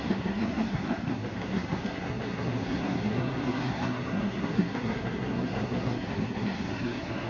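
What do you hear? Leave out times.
A long rake of EWS freight wagons rolling past at speed: a steady rumble of wheels on the rails with occasional clicks.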